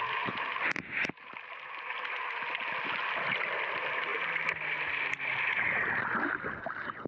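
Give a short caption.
Seawater sloshing and gurgling around an action camera at the surface and dipped under, sounding muffled while it is underwater, with a few sharp clicks.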